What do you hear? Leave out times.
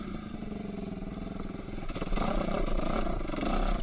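Enduro motorcycle engine under way off-road, its revs rising and falling in repeated bursts over a steady engine note.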